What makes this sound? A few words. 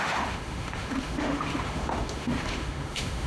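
water pouring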